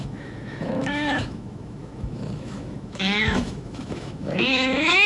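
Domestic cat meowing three times, the last call the longest and loudest, rising then falling in pitch. It sounds upset at being put down.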